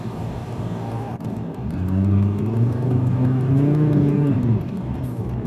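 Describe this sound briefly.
A vehicle's engine heard from inside the cab. It runs steadily.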